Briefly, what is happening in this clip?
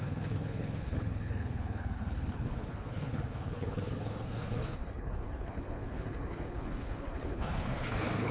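Kawasaki Vulcan S 650's parallel-twin engine running hard under load, its revs rising and falling as the bike accelerates through the gears.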